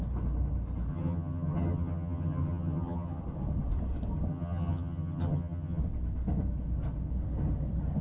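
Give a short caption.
Moving train heard from inside the carriage: a steady low rumble of wheels on rails, with a few faint clicks now and then.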